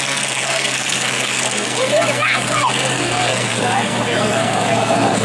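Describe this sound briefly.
Mud truck engine revving hard, its pitch climbing and dropping again and again.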